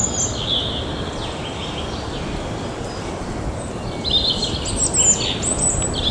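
Small songbirds singing in woodland over a steady background hiss, in two spells of quick high chirping phrases, one at the start and one from about four seconds in. The sound breaks off abruptly just before the end.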